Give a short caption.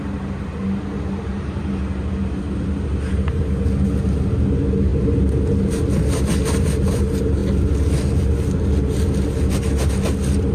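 2012 Kia Soul's 1.6-litre four-cylinder engine idling steadily.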